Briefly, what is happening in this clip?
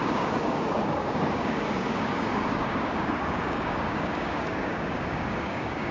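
Class 37 diesel-electric locomotive 37607.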